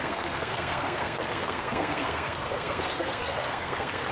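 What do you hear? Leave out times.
Shallow river running over rocks: a steady, even rush of flowing water. A few short, high chirps sound now and then above it.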